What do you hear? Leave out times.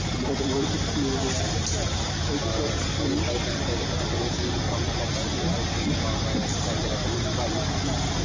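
Insects keeping up a steady, high-pitched drone, with faint voices of people some way off.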